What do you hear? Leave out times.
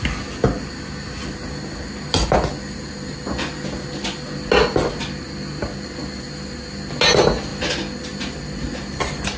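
Kitchenware being handled.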